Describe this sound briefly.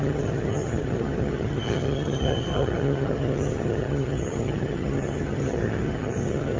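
Singapore MRT train at the platform.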